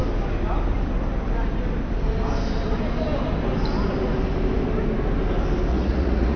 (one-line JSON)
{"title": "Hamburg Hauptbahnhof - central station walk", "date": "2019-01-26 19:30:00", "description": "Hamburg Hauptbahnhof, main station, walking from the upper level down to the platform\n(Sony PCM D50, Primo EM172)", "latitude": "53.55", "longitude": "10.01", "altitude": "14", "timezone": "Europe/Berlin"}